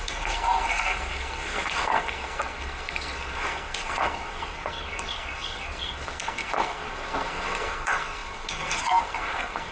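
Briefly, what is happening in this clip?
A spatula stirring chicken curry in a metal pot, scraping and knocking irregularly against the pot's sides, over a steady sizzle of the cooking.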